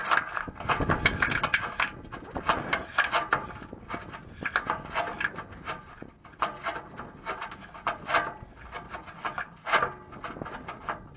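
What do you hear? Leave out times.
Model rocket's onboard camera microphone during flight.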